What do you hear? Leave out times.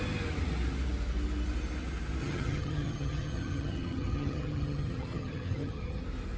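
A 2009 MAN 16.240 bus's six-cylinder diesel engine and Voith automatic gearbox heard from inside the cabin as the bus pulls away.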